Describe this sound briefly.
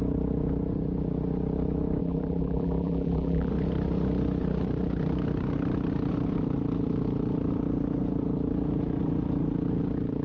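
ATV engine running steadily at a fairly constant speed while riding a dirt trail.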